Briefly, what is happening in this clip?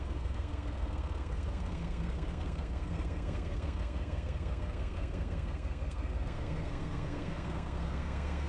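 Universal U445 DT tractor's four-cylinder diesel engine running steadily while driving, heard from inside the cab.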